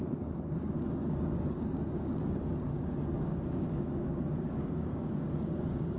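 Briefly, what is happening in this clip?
Steady cabin noise of a Boeing 737-800 at cruise, heard from inside the cabin: a deep, even rush of airflow and the CFM56-7B engines, unchanging throughout.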